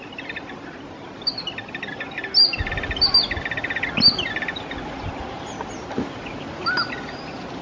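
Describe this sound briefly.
Babblers calling: harsh, rapid chattering in several short bouts, with sharp high squeaky notes in between.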